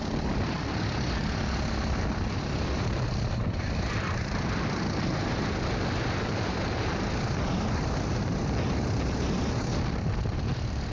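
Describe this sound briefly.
Sprint go-kart engine running hard at racing speed, heard from a camera mounted on the kart, loud and steady with only small dips in level as the driver lifts for corners.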